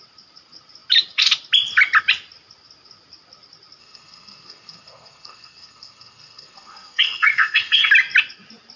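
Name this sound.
bulbul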